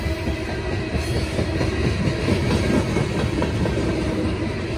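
Loaded CSX coal hopper cars rolling past, a steady rumble with the wheels clacking over the rail joints.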